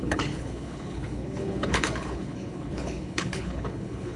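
Spoon and fork clinking and scraping against plates while eating, a few sharp clicks with the loudest about one and a half seconds in, over steady room noise.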